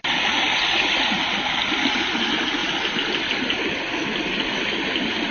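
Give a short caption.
A small creek flowing, a faint, steady rush and gurgle of water.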